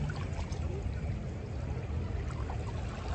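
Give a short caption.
Steady low rumbling wash of wind and surf.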